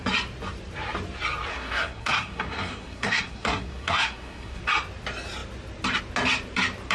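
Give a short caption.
A metal spoon stirring chopped garlic in a frying pan.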